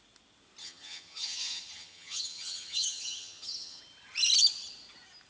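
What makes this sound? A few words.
bird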